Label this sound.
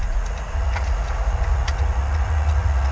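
car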